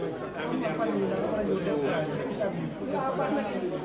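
Indistinct chatter: several people talking at once, their voices overlapping in a large room.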